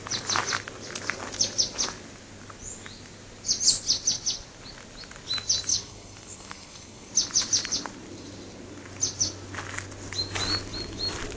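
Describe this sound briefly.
Small songbirds chirping.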